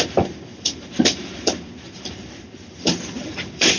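Floor hockey sticks clacking against the ball and each other during play: a run of separate sharp clicks and knocks, about nine in all, the loudest two near the end.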